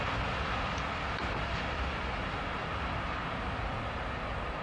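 Freight train of open wagons rolling away on the rails, its running noise slowly fading. A single sharp metallic click rings out about one and a half seconds in.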